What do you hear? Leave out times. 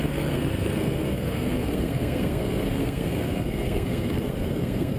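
Rotax 503 two-cylinder two-stroke engine of a Quicksilver GT400 ultralight running steadily in low flight, with wind rush on the airframe.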